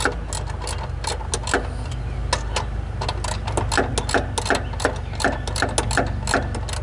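Ratchet wrench clicking in short, uneven runs as it is swung back and forth, loosening the manual belt tensioner bolt on a Jeep 4.0 L straight-six, with a brief pause partway through.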